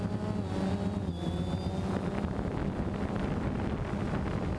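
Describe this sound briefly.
Multirotor drone's electric motors and propellers humming steadily, heard from the camera on board, with wind noise on the microphone.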